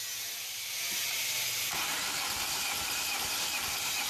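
Starter motor cranking the A20NFT 2.0-litre turbo four-cylinder engine over for a compression test on cylinder three. The cranking builds up about a second in, with a sharp click near two seconds, then runs on as an uneven string of pulses.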